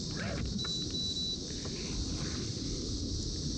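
Steady high chirring of insects such as crickets, with a few short high beeps about half a second in.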